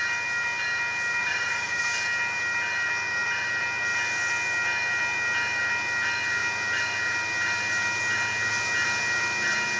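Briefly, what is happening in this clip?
Grade-crossing warning bell ringing steadily throughout.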